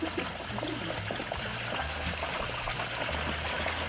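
Pot of lobster pieces at a hard rolling boil: steady bubbling with many small pops.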